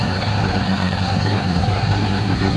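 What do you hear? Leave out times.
DJI Phantom 2 quadcopter's electric motors and propellers humming steadily, heard up close from the camera mounted on the drone itself. The pitch wavers a few times as the motor speed changes.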